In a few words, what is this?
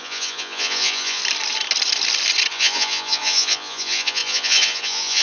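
file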